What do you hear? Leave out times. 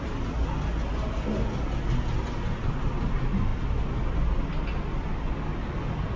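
Steady city street traffic: vehicle engines and tyres rumbling without a break.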